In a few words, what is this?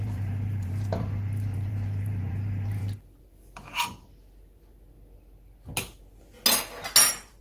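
cutlery and dishes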